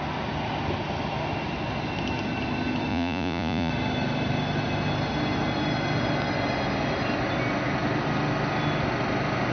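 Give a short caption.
Renfe Civia electric commuter train running through the station: steady wheel and running noise with an electric motor whine gliding slowly in pitch.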